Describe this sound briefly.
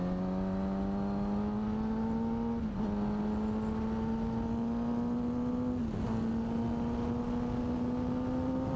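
Suzuki GSX-R 750's inline-four engine under hard acceleration.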